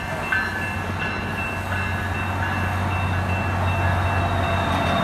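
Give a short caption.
SunRail commuter train's diesel locomotive running as the train pulls along the platform, a steady low engine drone.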